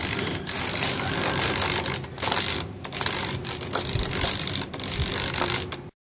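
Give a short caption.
Small servos in an FMS A-1 Skyraider foam RC plane whirring in short, stuttering runs. The 3-axis gyro stabilizer is driving the ailerons, elevator and rudder to counter the plane being tilted by hand.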